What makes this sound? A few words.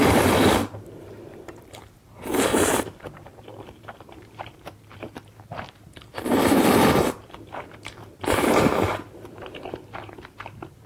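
noodle slurping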